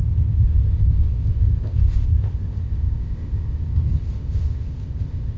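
Low, steady road rumble of a car driving, heard from inside the cabin.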